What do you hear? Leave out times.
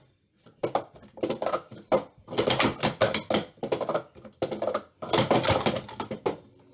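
Hard plastic sport-stacking cups clattering in quick runs of clicks and clacks as they are stacked up and down at speed.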